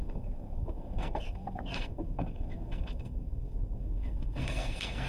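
Small clicks and scrapes of pliers and hands working the spiny skin of a hedgehog fish (porcupinefish) held in a cloth, with a longer rustling scrape about four and a half seconds in.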